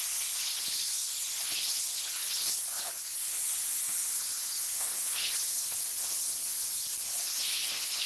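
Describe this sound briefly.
Airbrush spraying paint: a hiss of air and paint that swells and eases in short passes as the trigger is worked.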